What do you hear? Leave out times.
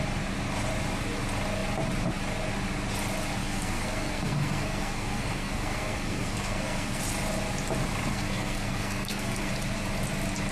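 Besan-battered ajwain-leaf fritters frying in hot oil in a kadai: a steady sizzle over a constant electric hum, with a few soft knocks.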